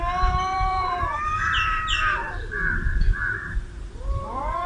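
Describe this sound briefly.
Two cats caterwauling at each other in a territorial standoff: long, drawn-out yowls that waver up and down in pitch and overlap.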